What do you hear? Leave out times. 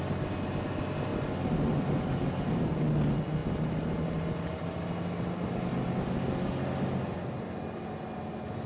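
Detroit Diesel Series 60 diesel engine of a 2002 MCI D4000 coach, heard from on board.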